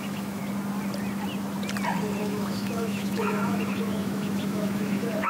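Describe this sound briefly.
Ducklings peeping faintly in scattered short calls.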